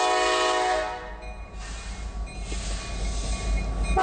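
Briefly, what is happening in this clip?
Air horn of Kansas City Southern locomotive #3946 blowing the grade-crossing signal as it approaches: a long, a long, a short and a long blast. Four more long blasts and another short one follow as it nears the crossing, each blast a multi-note chord, over the low rumble of the oncoming freight train.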